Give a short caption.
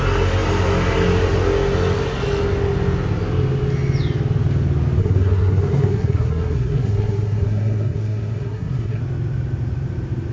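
A steady low rumble outdoors.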